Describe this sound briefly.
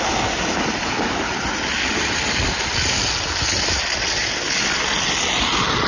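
Wind buffeting the microphone: a steady rushing noise with a low, uneven rumble underneath.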